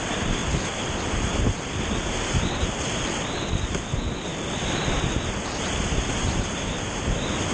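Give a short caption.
Whitewater rapids rushing loudly around a kayak in the current, a steady dense wash of churning water with splashing close to the microphone.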